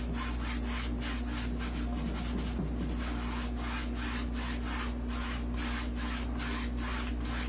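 A 1-inch flat paintbrush loaded with wet acrylic paint stroked back and forth across a stretched canvas, about three brushing strokes a second, over a steady low hum.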